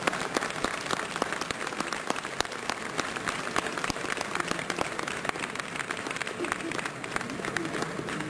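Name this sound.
applause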